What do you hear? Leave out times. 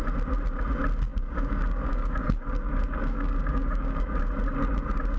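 Steady rush of wind and road noise on a handlebar-mounted camera on a bicycle riding at speed along a highway shoulder, heaviest in the low rumble, with motor traffic passing in the next lane.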